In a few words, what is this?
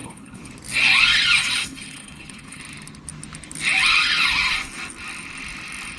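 fishing reel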